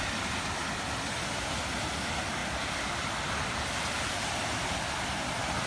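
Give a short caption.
Floodwater rushing steadily across a road, with cars driving through the standing water and throwing up spray.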